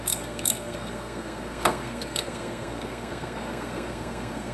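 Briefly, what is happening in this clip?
Scattered sharp metallic clicks and clinks from a hand socket ratchet and cam cap bolts being snugged on a motorcycle cylinder head.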